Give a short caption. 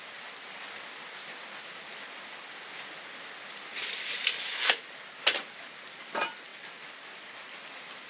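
Power saw cutting a wooden board.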